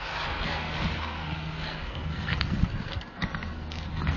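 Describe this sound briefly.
Small electric RC truck, an Arrma Mojave Grom, driving fast on asphalt: its electric motor whines and its tyres hiss on the road surface. It comes on loud several times as it accelerates or passes close.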